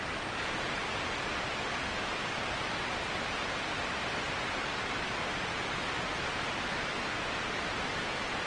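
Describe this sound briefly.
Shallow rocky stream rushing over rocks in small rapids: a steady, even rush of water that does not change.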